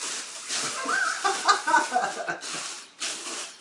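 A man laughing in short, choppy chuckles, starting about a second in and fading out before the end.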